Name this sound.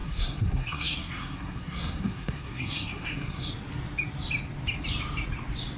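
bird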